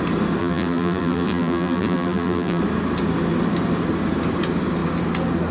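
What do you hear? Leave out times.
Heavy diesel engines of an excavator and a tipper lorry running steadily.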